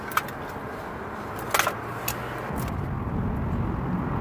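Small wood fire burning in a box camp stove, with a few sharp clicks about half a second, two seconds and two and a half seconds in. From about three seconds in a louder low rumble joins.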